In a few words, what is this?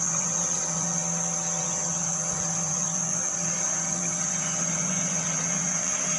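outboard motor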